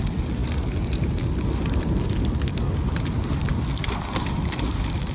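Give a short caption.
A wood bonfire crackling, with many small scattered pops over a steady low rumble.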